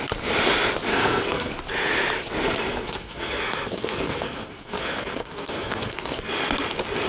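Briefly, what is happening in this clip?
Rustling of winter clothing and leather gloves with scattered light metallic clicks and jingles as an IZh-54 side-by-side shotgun and its sling are handled.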